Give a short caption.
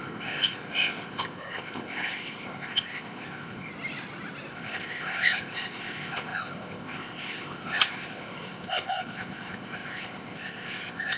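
Sulphur-crested cockatoos and helmeted guineafowl calling: many short, harsh calls overlapping.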